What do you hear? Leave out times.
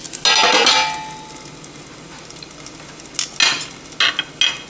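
Bánh xèo batter frying in a nonstick pan with a steady sizzle.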